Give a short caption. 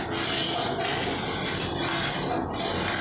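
A steel spatula scraping and stirring thick, reducing milk in a stainless steel pan, in repeated rasping strokes.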